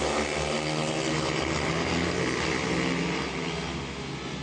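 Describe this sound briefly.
Speedway motorcycles' 500 cc single-cylinder methanol engines running hard as a pack of riders passes round the bend, several engine notes overlapping and rising and falling in pitch.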